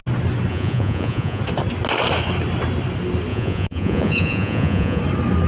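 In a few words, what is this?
cricket bat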